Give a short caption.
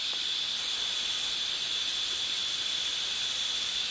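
Hot-air heat blower running steadily: a fan hiss with a low hum.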